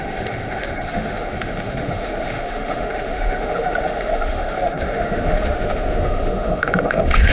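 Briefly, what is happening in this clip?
Scuba divers' regulator bubbles heard underwater: a steady muffled water rush.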